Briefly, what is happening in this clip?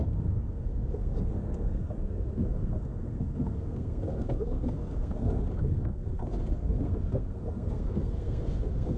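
Steady low rumble of wind buffeting the microphone of a camera mounted on a bass boat.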